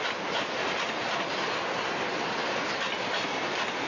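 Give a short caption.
Long freight train of boxcars rolling past, steel wheels clattering over the rail joints in a steady, continuous run of clicks.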